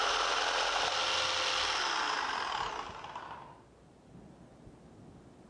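Electric jigsaw running at speed, its reciprocating blade cutting a wooden board with a loud, steady buzz. About two and a half seconds in, the sound dies away over roughly a second.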